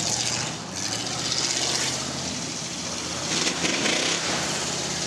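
Off-road competition truck's engine running hard and revving as it races over a dirt course, with rushing hiss from loose dirt being thrown up.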